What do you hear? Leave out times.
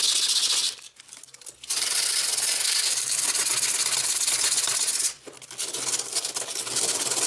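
Sandpaper rubbed quickly back and forth over the metal of an antique areca nut cutter, taking off rust: a fast, even rasping, broken by several short pauses.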